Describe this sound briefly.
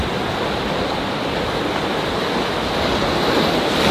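Atlantic waves breaking and washing among rocks.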